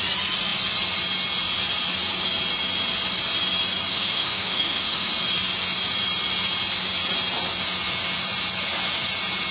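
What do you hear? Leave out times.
Electric motor driving a telescopic material lift as it raises an air-conditioner outdoor unit.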